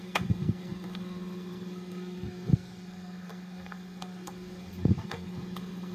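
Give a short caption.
Plastic vacuum cleaner housing parts being handled and fitted together, giving scattered clicks and knocks.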